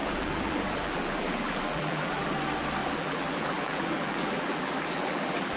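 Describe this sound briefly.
Shallow creek rushing over rocks, loud and close.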